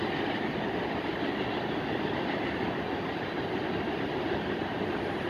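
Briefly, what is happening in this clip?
Freight train cars rolling past: a steady, low rolling noise of steel wheels on rail.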